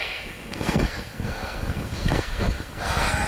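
A woman's hard breath as she hops her legs up into a handstand, then a thud of her feet landing on a yoga mat about half a second in, followed by a couple of lighter knocks and another breath near the end.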